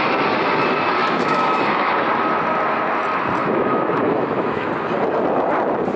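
Heavy jet airliner coming in to land, its engines running with a steady rush and a faint whine. The noise slowly fades.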